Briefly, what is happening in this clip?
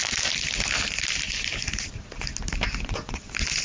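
Clear plastic bag and packaging crinkling and rustling as they are handled, in bursts with short pauses.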